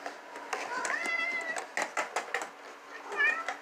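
A cat meows, a rising call about a second in and a short one near the end. Between them, a small pull-tab cat food can is cracked open with a quick run of sharp clicks about two seconds in.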